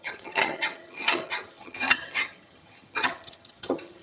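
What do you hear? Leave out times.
Fabric scissors cutting through Ankara cotton print folded into four layers: an irregular run of snips.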